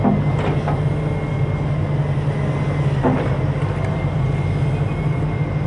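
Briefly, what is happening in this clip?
Volvo wheeled excavator's diesel engine running steadily under load as it digs, with a steady high whine over the engine hum and occasional knocks and clanks.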